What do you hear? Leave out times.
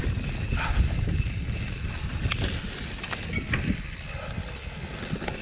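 Wind buffeting the microphone and the tyres and frame of a mountain bike rattling and rolling over a loose dirt singletrack at speed, a steady uneven rumble with small clicks.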